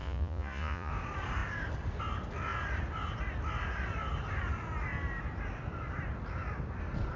Gaudystraße, Prenzlauer Berg, Berlin, Deutschland - Gaudystraße, Berlin - crows
At 0'23 there's a moment when about 150 crows lift off from the trees simultaneously, unprovoked. You can hear the multitude of flaps, as they are flying over me, almost silently. [I used the Hi-MD-recorder Sony MZ-NH900 with external microphone Beyerdynamic MCE 82]